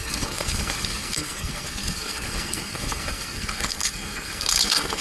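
Electric mountain bike descending a bumpy dirt-and-grass trail: low wind rumble on the microphone with scattered rattles and knocks from the bike over the ground, and a louder burst of clattering about four and a half seconds in.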